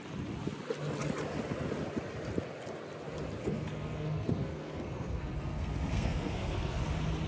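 Wind buffeting the microphone over water lapping around the kayak, with the low rumble of the gusts growing heavier about five seconds in.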